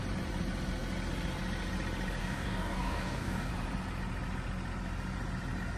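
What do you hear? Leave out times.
Motor vehicle engine and road noise from a car moving slowly along a road, a steady low hum.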